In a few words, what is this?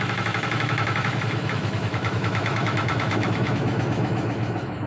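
washing machine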